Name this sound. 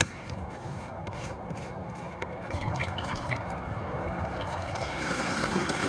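pouring liquid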